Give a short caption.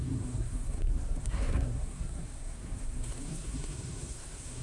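Bus engine and road noise at highway speed, heard from inside the moving bus.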